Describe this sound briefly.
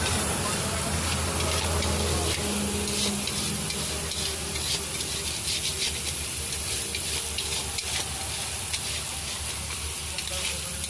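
Thick chicken masala sizzling in a metal kadai while a metal spatula stirs and scrapes through it.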